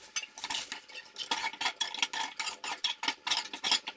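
Metal spoon stirring watery semolina (upma) in a metal pan, clinking and scraping against the pan in quick, irregular taps.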